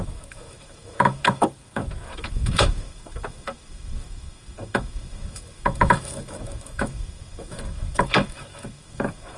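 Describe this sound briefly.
Scattered, irregular clicks and knocks as a fishing longline is hauled in by hand and laid into a box in a small wooden boat.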